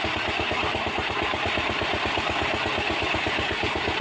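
Power tiller's single-cylinder diesel engine chugging steadily at about nine beats a second while driving a home-made water pump, with the hiss of water gushing out.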